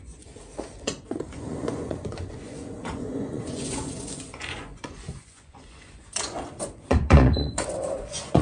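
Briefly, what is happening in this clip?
Kitchen handling sounds.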